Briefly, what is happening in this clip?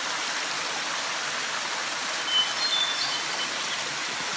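A small forest brook rushing and splashing steadily over mossy rocks.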